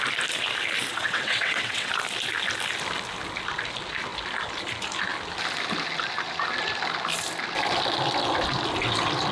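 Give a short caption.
Fish cutlets sizzling and crackling in oil in a frying pan, with many sharp pops.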